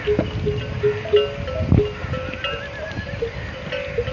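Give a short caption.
Bells on a herd of camels clinking irregularly, many short overlapping notes at a few fixed pitches, over low rustling.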